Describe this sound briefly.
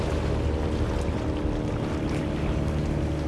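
An engine running steadily with a low hum, its pitch holding level throughout.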